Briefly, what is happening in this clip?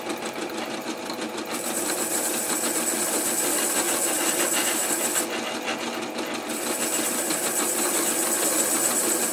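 Wire brush wheel on a bench grinder running steadily while a zinc-plated bolt is held against it, the bristles scrubbing surface rust off the bolt and its threads with a hissing scrape.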